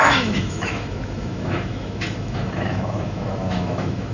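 Small white poodle giving a sharp double bark right at the start, then only faint sounds.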